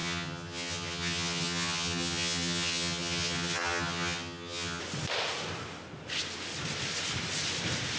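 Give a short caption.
Sumo practice bouts.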